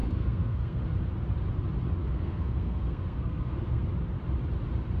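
Steady low rumble of a car driving along a road, tyre and engine noise heard from inside the cabin.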